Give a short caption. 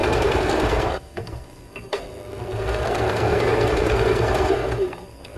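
Usha Janome Fashion Maker electric sewing machine stitching a decorative embroidery pattern.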